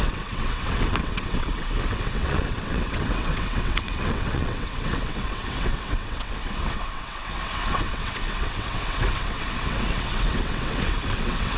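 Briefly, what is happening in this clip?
Violent tornado winds buffeting an armored storm-chase vehicle, heard from inside the cabin as a loud, gusting rumble that rises and falls without a break.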